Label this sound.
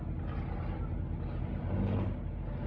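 boat engine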